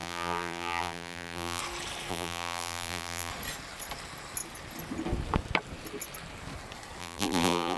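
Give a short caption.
Rice and chicken boiling in a large metal biryani pot being stirred, the spoon scraping and clinking against the metal.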